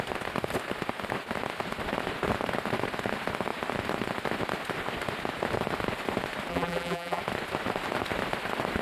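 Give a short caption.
Steady rain, a dense patter of drops.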